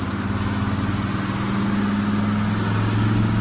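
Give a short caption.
Chevrolet 6.2-litre V8, fitted with long-tube headers and dual 3-inch Magnaflow exhaust with an X-pipe, running on a chassis dyno.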